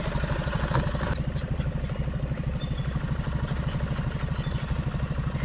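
Boat motor idling steadily, a low even beat of rapid pulses.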